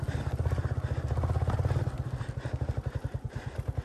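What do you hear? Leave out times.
Motorcycle engine running steadily.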